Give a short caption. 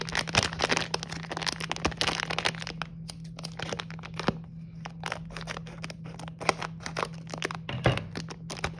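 Clear plastic candy packaging crinkling under the hands.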